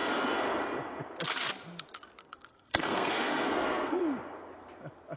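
Two 12-gauge slug shots from a DP-12 double-barrel pump shotgun, about three seconds apart, each echoing off for more than a second. Between them come a short rattle and a few mechanical clacks from the gun.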